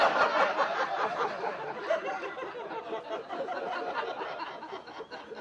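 Audience laughing after a punchline, loudest at the start and dying away over several seconds.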